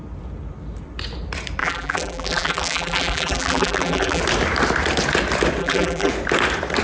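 Audience applauding: a few scattered claps about a second in, building quickly into dense, steady applause.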